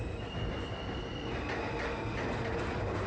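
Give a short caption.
New York City Subway M train pulling out of an elevated station and running past, getting louder as it goes. Its wheels clack over rail joints under a steady high whine.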